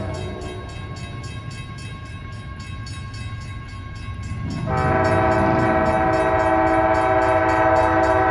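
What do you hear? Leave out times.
Amtrak GE P40DC diesel locomotives sounding a multi-chime air horn in the grade-crossing pattern: long, long, short.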